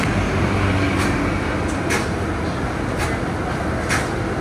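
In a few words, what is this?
traffic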